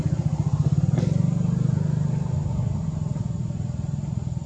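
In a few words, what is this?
vehicle engine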